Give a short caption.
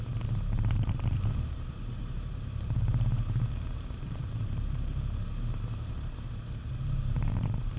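Low, steady rumble of a fishing boat under way, swelling and easing, with a few sharp knocks.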